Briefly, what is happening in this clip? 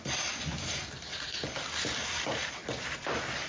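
Irregular small clicks and scrapes of a spoon stirring batter against a stainless steel mixing bowl, mixed with the rustle of paper cupcake liners being pulled apart and set into a muffin tin.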